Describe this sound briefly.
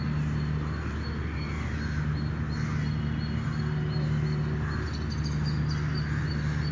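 Birds calling and chirping throughout, over a steady low hum and a thin, steady high-pitched tone.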